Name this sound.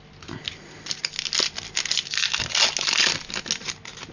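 booster pack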